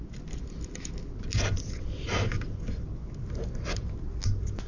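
Small plastic lever-nut wire connectors being handled and snapped onto wires: light rustling and ticking, with two sharper clicks, one about one and a half seconds in and one near the end.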